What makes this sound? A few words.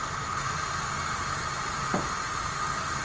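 room noise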